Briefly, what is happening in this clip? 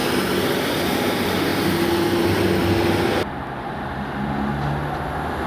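A British diesel multiple unit running past with a steady drone and repeated clicks.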